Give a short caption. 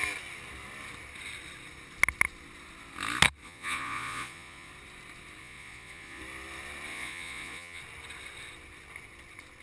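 Two-stroke dirt bike engine, a Honda CRM250 single, revving up and down at low speed over a rough woodland trail. Sharp knocks and clatters come through now and then.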